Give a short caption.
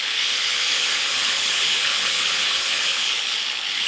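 Angle grinder sharpening a steel axe blade.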